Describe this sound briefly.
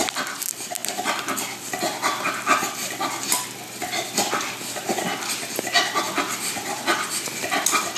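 English bull terrier panting in a steady rhythm while mouthing and licking a rubber ball.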